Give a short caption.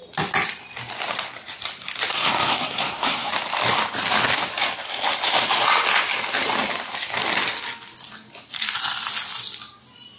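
A plastic bag of soy wax flakes crinkling and rustling as the flakes are shaken out into a stainless steel pot.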